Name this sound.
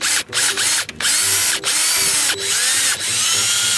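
cordless drill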